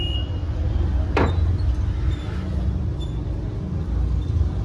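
Low, steady rumble of road traffic, with one sharp knock about one and a half seconds in.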